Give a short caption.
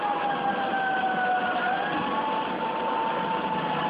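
A siren wailing.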